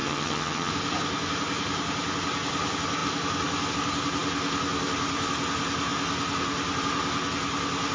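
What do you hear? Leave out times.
Vertical band saw running steadily while its blade rips acacia logs lengthwise: a constant machine drone with a held low hum and a higher whine.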